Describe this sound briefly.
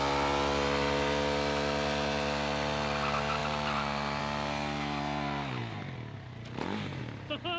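A Suzuki DR-Z400SM supermoto's single-cylinder four-stroke engine is held at high revs for a long stationary burnout, its rear tyre spinning and smoking on the asphalt.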